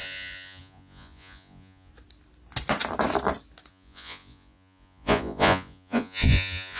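Rustling and crinkling handling noise in several short bursts as the embroidery canvas is picked up and moved about, with a soft thump about six seconds in.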